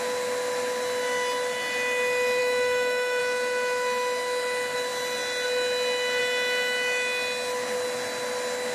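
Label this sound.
router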